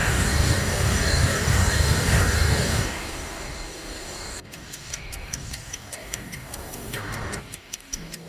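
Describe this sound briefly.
Dyson V8 Animal cordless stick vacuum running: a steady motor whine over rushing air, in several stretches that cut off and restart abruptly.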